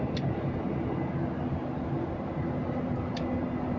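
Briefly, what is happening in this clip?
Steady cabin noise of a jet airliner in cruise: the even rush of airflow and engines with a low hum running under it.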